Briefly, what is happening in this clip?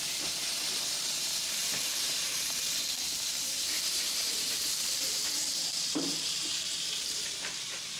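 Beef steaks sizzling on a hot gas grill: a steady, high sizzle that starts suddenly as the meat goes on and swells and fades a little.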